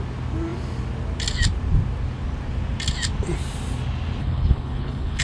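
A camera shutter fires three times, at roughly one-and-a-half-second intervals, each a short burst of high clicks.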